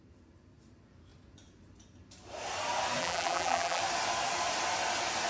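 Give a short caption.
A few faint clicks.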